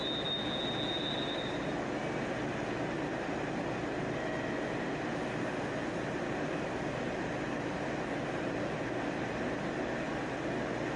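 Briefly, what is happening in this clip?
JR Shikoku KiHa 40 diesel railcar moving slowly along the platform, its running gear and engine giving a steady noise.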